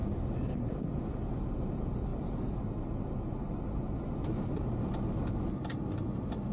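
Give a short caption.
Steady road and engine rumble of a car driving along a city street.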